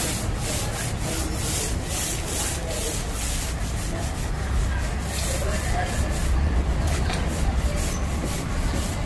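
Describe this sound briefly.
Long-handled paint roller pushed back and forth over the terrace floor, spreading wet floor paint in repeated strokes.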